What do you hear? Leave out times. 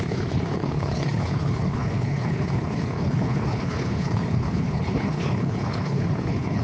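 Motorcycle engine running steadily while riding, with wind and road noise rushing over the microphone.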